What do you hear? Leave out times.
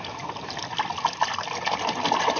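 Water splashing as a hand moves through a shallow tray of muddy water.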